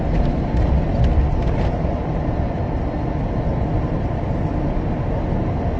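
Steady road noise of a car travelling at highway speed: an even low rumble of tyres and engine.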